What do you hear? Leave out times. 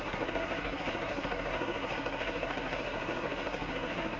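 An engine running steadily and loudly with a fast, even knocking pulse.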